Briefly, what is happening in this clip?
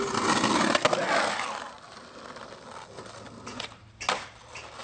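Skateboard landing and rolling.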